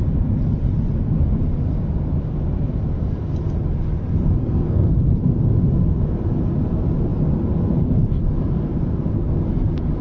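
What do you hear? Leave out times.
Steady rumble of a car driving along a road, heard from inside the cabin: engine and tyre noise.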